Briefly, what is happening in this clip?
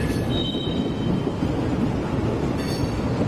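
Freight train of tank cars rolling past: a steady rumble with irregular clicks of wheels over rail joints, and a few short high-pitched squeals from the wheels.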